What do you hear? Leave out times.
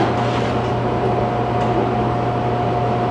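A steady mechanical hum with a thin constant tone over it, the ongoing background noise of the shop, broken by a few faint soft knocks.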